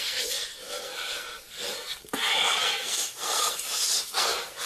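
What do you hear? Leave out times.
A person breathing heavily and wheezily in irregular, uneven breaths, with short pauses.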